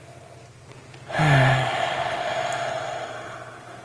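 A man's short low hum running into a long breathy sigh that fades over about two seconds, as he noses a glass of whisky.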